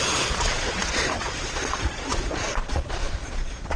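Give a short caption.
Footsteps of someone running on a rocky trail.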